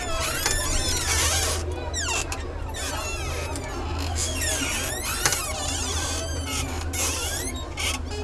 sea room, Novigrad, Croatia - moody tales
built in closet, open windows